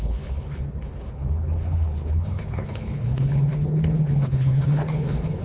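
A low steady hum that steps up in pitch twice, with faint crinkles and ticks from a disposable plastic glove being pulled on.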